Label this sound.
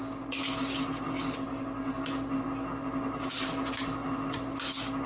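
pastry blender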